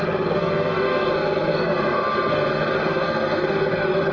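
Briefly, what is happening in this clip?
Kubota BX compact tractor's three-cylinder diesel engine running steadily at a constant speed, heard from the operator's seat.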